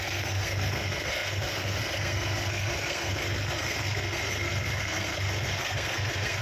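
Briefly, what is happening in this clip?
Mahindra Tourister minibus engine idling, a steady low hum heard from inside the cabin.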